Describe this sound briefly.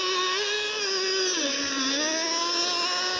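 Small .28 nitro glow engine of a handmade wooden RC boat running at high revs as the boat speeds over the water, its pitch rising and falling again and again as it turns and passes.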